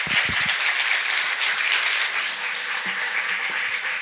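Audience applauding steadily, with a couple of low thuds about half a second in.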